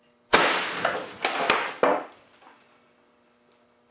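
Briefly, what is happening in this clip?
An air-cannon-fired 12-gauge shotgun shell smashing into an LCD monitor.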